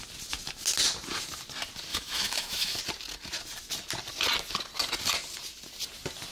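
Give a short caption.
Cardboard and paper packaging being handled and opened by gloved hands: a McDonald's Happy Meal box unfolded and a card-pack sleeve worked open. The sound is an irregular run of crinkling and rustling with several sharp tearing snaps.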